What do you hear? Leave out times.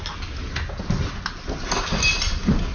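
Someone scrambling up a rocky slope on a rope: irregular scrapes and knocks of boots and hands on rock and gravel, with short metallic clinks of climbing hardware.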